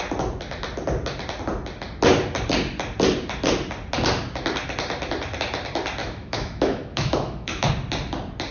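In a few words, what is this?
tap shoes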